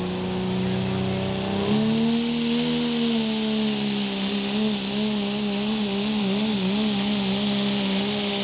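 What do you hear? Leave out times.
Diesel pickup truck under full throttle pulling a sled: the engine holds a steady note that wavers in pitch.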